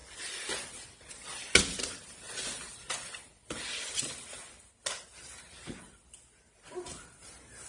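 Thumps and rustling of two grapplers in gis moving and landing on foam mats during a guard pass and armbar, with the loudest thump about two seconds in and several smaller ones after.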